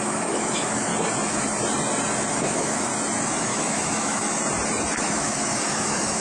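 Steady hissing background noise, with one light click about three-quarters of the way through.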